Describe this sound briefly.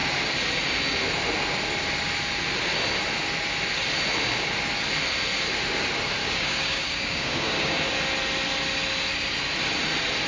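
Steady machinery noise from a concrete railway-sleeper production line: a constant, even hiss with faint steady hum tones, holding at one level throughout.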